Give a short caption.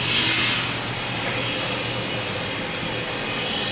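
Steady drone of construction-site machinery running, a constant low hum under a wide hiss.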